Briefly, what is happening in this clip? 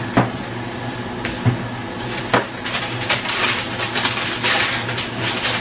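Spray-paint cans hissing in several short bursts, among many sharp clicks and knocks of cans and paper being handled on a table, over a steady hum.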